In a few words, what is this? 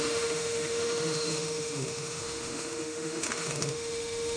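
vacuum cleaner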